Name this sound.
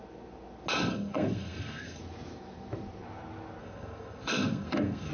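cue ball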